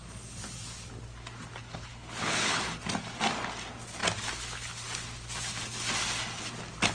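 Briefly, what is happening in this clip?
Sponges squeezed by hand in a basin of thick soapy foam.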